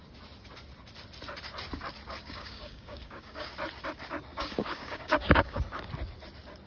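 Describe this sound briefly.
Standard poodle panting quickly and rhythmically.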